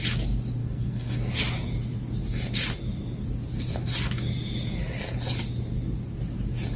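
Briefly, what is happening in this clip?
Magic: The Gathering cards being flipped and slid through the hands: soft, irregular flicks and rustles, over a faint steady low hum.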